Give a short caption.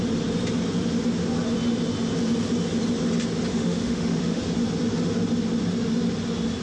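Steady low roar from the gas burner under a large iron kadai of frying potato chips, with oil sizzling and a few sharp metal clinks of a slotted ladle against the pan.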